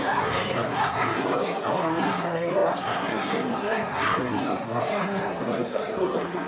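Several people talking at once in a room: a steady overlapping chatter of voices.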